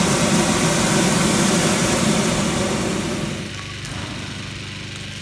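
Hot air balloon's propane burner firing in one loud blast that cuts off about three and a half seconds in, over a small engine running steadily.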